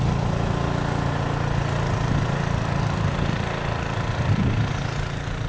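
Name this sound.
go-kart engine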